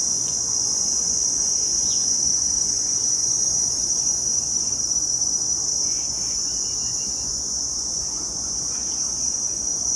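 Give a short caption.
A steady, high-pitched insect chorus, droning without a break.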